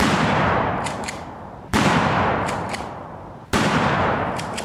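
Three gunshots about 1.8 seconds apart, each trailing off in a long echo, with a pair of faint clicks following each shot.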